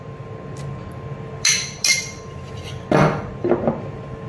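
A spoon knocking against a stainless steel pot while tomato paste is dropped in: two sharp metallic clinks about one and a half seconds in, then a duller knock a second later.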